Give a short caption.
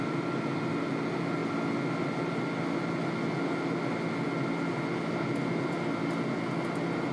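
Steady in-flight cabin drone of a McDonnell Douglas MD-11 airliner, heard inside the cabin beside the wing engine: jet engine and airflow noise with a faint steady high whine.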